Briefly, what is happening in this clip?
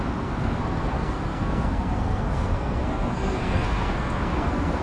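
Steady city street traffic noise: a continuous rumble of road vehicles.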